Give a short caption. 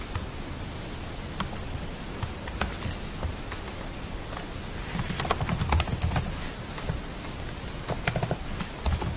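Typing on a computer keyboard.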